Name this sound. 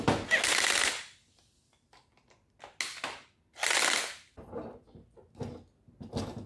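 cordless drill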